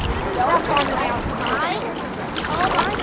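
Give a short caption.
Seawater sloshing and lapping against a camera held at the water's surface, with a few louder surges, while voices are heard faintly.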